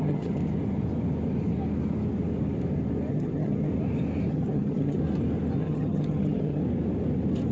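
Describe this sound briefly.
Steady, loud cabin noise of an Airbus A319 in the climb: a deep, even rumble of the jet engines and airflow, heard from a window seat.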